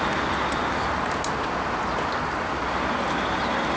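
A young terrier nibbling at thin bare twigs, small clicks of teeth and twig over a steady faint outdoor background noise, with one sharper click about one and a half seconds in.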